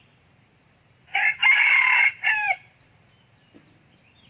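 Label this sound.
junglefowl rooster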